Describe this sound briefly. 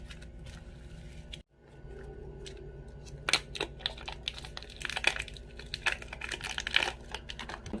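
Soft slime being stretched, folded and squeezed by hand, giving faint tearing and crackling sounds.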